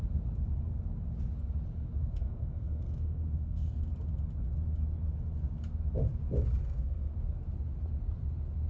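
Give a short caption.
Steady low rumble of a moving vehicle heard from inside it.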